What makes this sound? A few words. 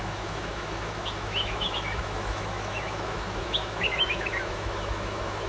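bulbul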